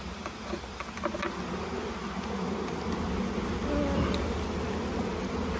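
Steady buzz of a crowded honeybee colony swarming over an open brood box, the bees stirred up and hectic. A couple of sharp clicks about one and a half seconds in come from the metal hive tool prying at the wooden frames.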